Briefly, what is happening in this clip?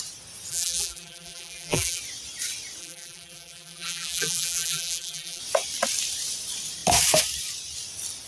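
Wooden sticks and logs knocking and cracking as they are handled and stacked, about a dozen sharp, irregular knocks, with leaf litter rustling between them.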